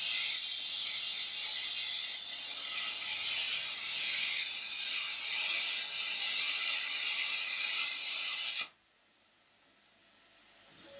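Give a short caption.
CNC plasma cutter cutting steel plate: a steady, loud hiss of the plasma arc and gas jet.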